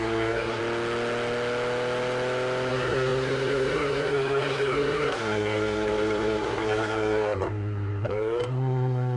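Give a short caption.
Turbocharged VW Polo TSI engine, remapped to stage 2 and fitted with an aftermarket exhaust.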